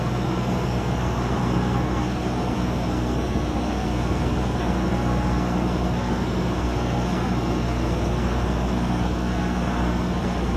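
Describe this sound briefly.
Cessna 172's four-cylinder Lycoming piston engine and propeller droning steadily, heard inside the cabin.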